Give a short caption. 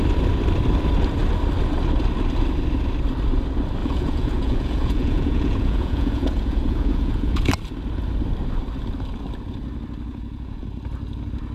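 Yamaha Ténéré 700 World Raid's 689 cc parallel-twin engine running under way along a dirt track, with wind and tyre noise.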